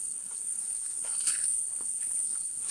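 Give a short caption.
Night insects chirring in one steady high-pitched drone, with faint scattered footsteps.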